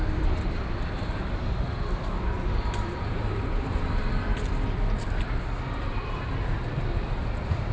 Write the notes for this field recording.
Walking through the park, There are various types of activities in the square residents, Binaural recording, Zoom H6+ Soundman OKM II